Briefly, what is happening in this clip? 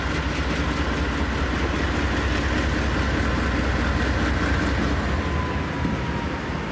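Norfolk Southern freight train approaching and passing, its diesel locomotives rumbling and growing steadily louder, with wheels clicking over the rail joints.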